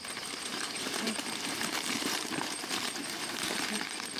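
Large green leaves rustling and crinkling as they are folded into a bundle and bound with grass, a dense run of small clicks and crackles.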